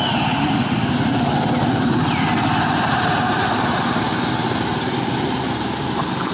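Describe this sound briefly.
A motor vehicle passing by.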